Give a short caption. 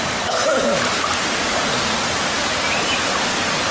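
Steady rush of flowing river water.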